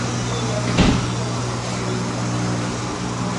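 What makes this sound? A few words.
hum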